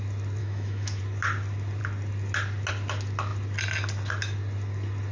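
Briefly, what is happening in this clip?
Metal knife clinking and tapping against a round glass baking dish while cutting into a cheese-topped baked pasta dish: about a dozen sharp clicks at irregular intervals.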